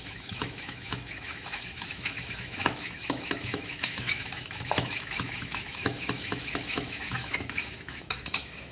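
Metal spoon beating eggs, sugar and oil briskly in a stainless steel bowl: a quick, continuous run of scrapes and clinks against the bowl, easing off near the end. The eggs are being beaten hard to make the cake batter spongy.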